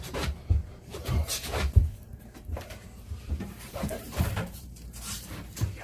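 Irregular knocks and thumps from a heavy aquarium stand being carried and shifted through a narrow stairwell, with heavy steps on the stairs.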